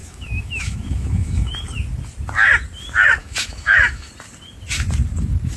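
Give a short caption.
Crows cawing.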